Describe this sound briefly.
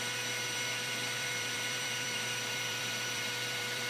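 Table-mounted wood router and dust-extraction vacuum running steadily with no load, a high whine over the air noise.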